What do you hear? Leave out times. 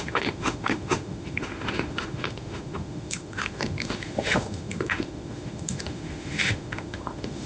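Close-miked eating of chocolate strawberry cake.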